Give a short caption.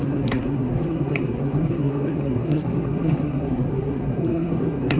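Chopsticks mixing slippery sliced jellyfish with chili paste on a ceramic plate: soft wet squishing and scattered clicks of the chopsticks against the plate, two of them louder, over a steady low hum.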